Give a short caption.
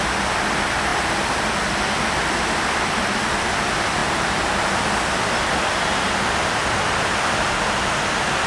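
Large river fountain jets spraying and falling back onto the water, a steady rushing hiss.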